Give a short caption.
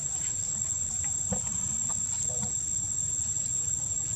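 Insects droning in one steady high-pitched note.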